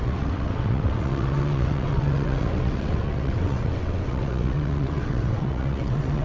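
Urban street ambience: an even wash of outdoor noise over a steady low hum, like nearby engine or machinery drone.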